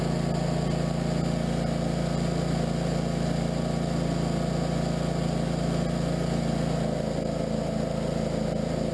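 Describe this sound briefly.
Barreto tracked stump grinder's gasoline engine running hard and steadily, its note shifting a few times as the load on the cutter wheel changes.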